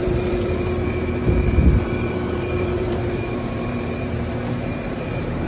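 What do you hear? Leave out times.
Nearby residential heat pump outdoor units running in cool mode: a steady hum from compressors and condenser fans over a whooshing airflow.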